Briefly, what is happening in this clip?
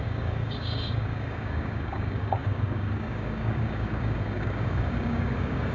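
Motor scooter being ridden: a steady rush of wind on the microphone with the engine running underneath.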